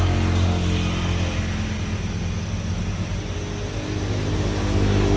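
Motor traffic on a nearby main road: vehicle engines drone low and steady, easing off in the middle and swelling again near the end as another vehicle passes.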